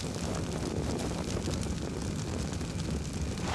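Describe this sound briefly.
A fire crackling over a low steady rumble.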